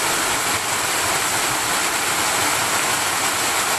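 Small waterfall pouring down a rock chute into a pool: a steady rushing of falling water.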